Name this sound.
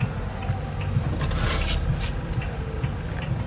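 ticking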